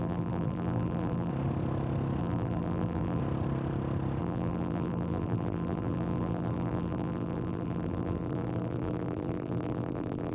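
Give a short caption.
Husqvarna 701 Supermoto's single-cylinder engine running at a steady cruise through its Wings aftermarket exhaust.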